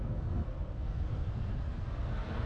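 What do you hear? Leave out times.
Steady wind buffeting the microphone of a moving bicycle, over road and traffic noise from wet streets in the rain.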